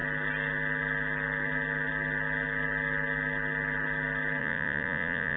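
Steady electrical hum made of several held tones, unchanging throughout, with no speech over it.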